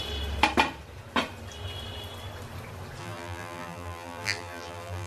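Hot oil sizzling as a rice-flour pitha deep-fries in a small black iron karai, with a long metal spatula clicking sharply against the pan three times about half a second in and tapping lightly later. A steady low hum runs underneath.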